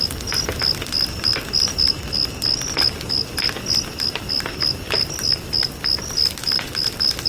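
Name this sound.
cricket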